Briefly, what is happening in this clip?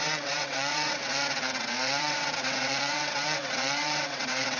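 Dirt bike engine revving hard in a stationary burnout, the rear tyre spinning inside a steel culvert pipe.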